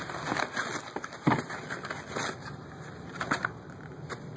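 Plastic wrap and paper packaging rustling and crinkling as they are handled, with a few sharper crackles, one near the end.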